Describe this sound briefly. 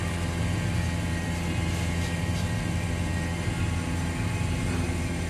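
Air-conditioner compressor running with a steady low hum. It is drawing about 12 amps against its 8.2 amp rating, with low suction pressure and an iced suction line, which the technician takes for a flooded, faulty compressor.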